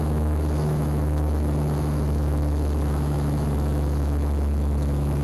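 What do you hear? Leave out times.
Cabin drone of an ATR 42-300's Pratt & Whitney PW120 turboprop engine and propeller in climb.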